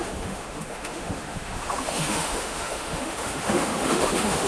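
Sea waves washing against breakwater boulders, a steady rushing that swells about two seconds in and again near the end.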